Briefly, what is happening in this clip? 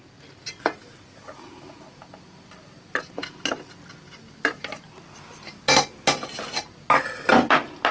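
Knife tapping and scraping on an enamel plate as cooked sweet potato is cut into small cubes.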